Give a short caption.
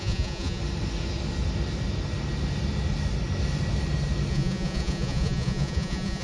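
Airliner noise on an airport apron.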